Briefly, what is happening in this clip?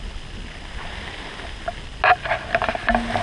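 A hiker's footsteps on a forest trail.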